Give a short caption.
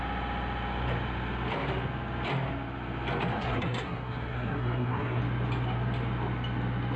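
Komatsu PC75UU-3 excavator's diesel engine running steadily while the boom, arm and bucket are worked.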